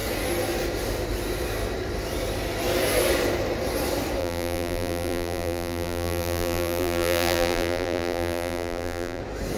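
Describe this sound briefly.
A 1/10-scale rear-wheel-drive electric RC drift car (MST RMX 2.0) sliding on smooth concrete: its motor whines and its hard drift tyres scrub through the slides.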